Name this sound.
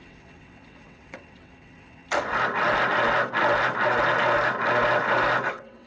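starter motor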